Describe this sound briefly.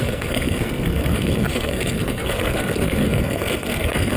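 Mountain bike riding fast down a rocky dirt trail: tyres crunching and rolling over rock and dirt, and the bike rattling over the bumps.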